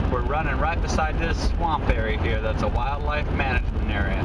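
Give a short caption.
Road noise inside a moving car.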